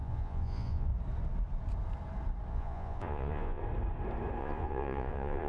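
Aircraft noise: a steady low rumble, joined about two and a half seconds in by a louder, higher whine that carries a steady tone.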